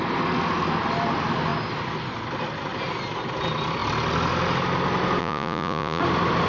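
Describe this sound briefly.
JCB 3DX backhoe loader's diesel engine running steadily as the machine drives and manoeuvres with its front bucket raised.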